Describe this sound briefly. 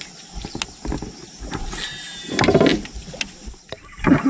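Water sloshing and knocking around a small fishing boat, with scattered clicks and handling noise from rod and reel.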